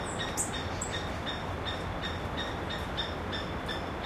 Seriema bird on early (sunny) morning in the interior of Minas Gerais, Brazil.